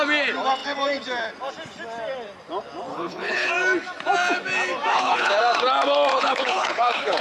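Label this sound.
shouting voices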